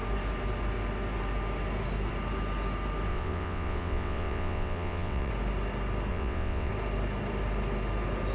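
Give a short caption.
Steady low rumble inside the carriage of a Jubilee Line 1996 stock tube train, with a thin steady whine held throughout.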